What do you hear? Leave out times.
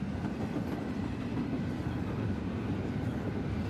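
Double-stack intermodal freight train rolling past: a steady rumble and clatter of steel wheels on rail.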